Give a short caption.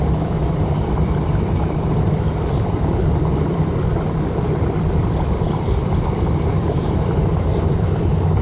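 Steady low engine-like drone under a continuous outdoor noise bed, with a few faint high chirps.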